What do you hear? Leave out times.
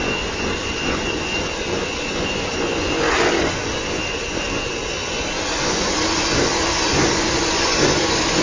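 Handheld electric mixer running, its beaters whirring through a cream cheese and sugar filling in a plastic bowl to beat out the lumps.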